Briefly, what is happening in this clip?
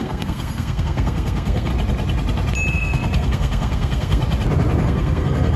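Fishing boat's engine running steadily underway, a loud, even low rumble with a rapid beat.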